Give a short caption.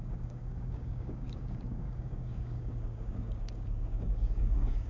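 Wind rumbling on the microphone over a steady low hum aboard a boat, with a few faint light clicks.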